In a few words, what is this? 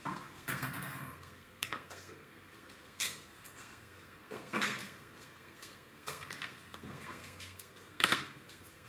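handled objects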